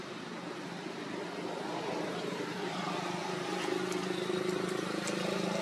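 An engine running steadily with a low, even hum that grows louder over the last few seconds, as if a motor vehicle is drawing closer.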